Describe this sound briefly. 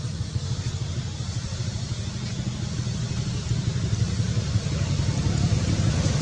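A motor vehicle's engine running.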